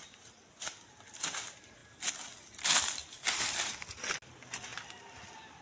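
Footsteps crunching and rustling through dry leaves, fallen fronds and undergrowth, a string of uneven steps that grow louder as the walker comes close, loudest about two and a half to three and a half seconds in.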